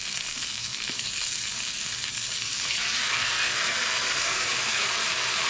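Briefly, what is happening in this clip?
Asparagus spears sizzling in a nonstick frying pan.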